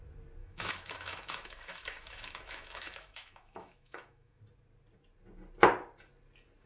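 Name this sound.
knife chopping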